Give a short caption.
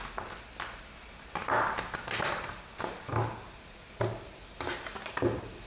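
A deck of tarot cards being shuffled by hand: irregular soft taps and flicks of the cards.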